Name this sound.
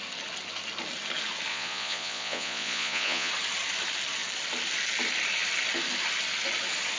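frying food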